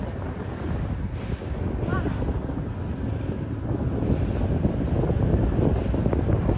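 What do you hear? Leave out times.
Wind buffeting the microphone in gusts over a steady rush.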